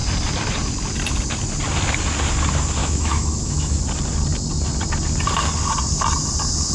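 Dry fallen leaves rustling and clicking as a wild mushroom is cut loose with a machete and picked by hand, over a steady high-pitched insect drone.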